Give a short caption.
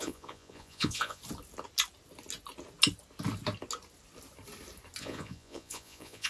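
Two people chewing and biting food while eating a rice and pork curry meal by hand: many short, sharp mouth clicks.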